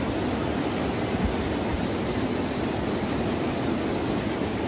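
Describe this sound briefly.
A river in flood, its muddy water rushing past in a steady, even roar.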